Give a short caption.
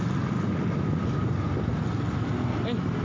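Motorcycle engine running steadily while being ridden, a continuous low rumble mixed with wind and road noise on the phone's microphone.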